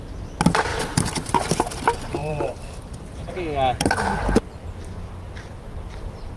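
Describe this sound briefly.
Wooden kyykkä throwing batons landing on the hard court and knocking wooden pins: sharp wooden clacks and clatter in several bursts.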